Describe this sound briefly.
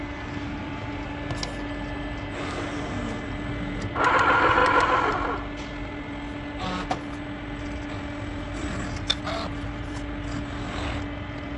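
Single-arm ABB YuMi collaborative robot running a pick-and-place cycle: a steady low hum from its drives, with occasional faint clicks.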